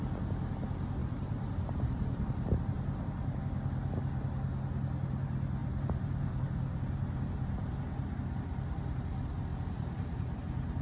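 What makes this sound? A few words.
pickup truck engine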